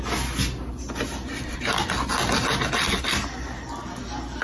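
Kitchen knife sawing through a raw salmon fillet against a plastic cutting board: a run of quick rasping strokes about two seconds in, and a few more near the end.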